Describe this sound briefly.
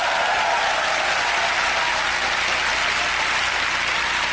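Live concert audience applauding after the band finishes playing, the applause slowly dying down.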